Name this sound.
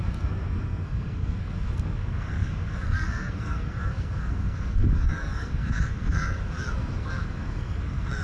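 bird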